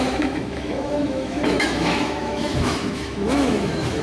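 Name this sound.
machine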